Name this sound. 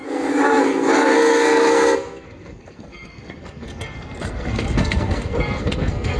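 steam train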